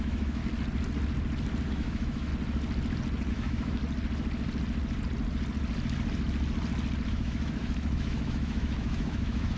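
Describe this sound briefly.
A sailboat's inboard engine running steadily under way, a constant hum.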